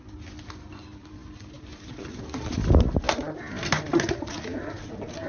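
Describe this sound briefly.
Domestic pigeons fighting.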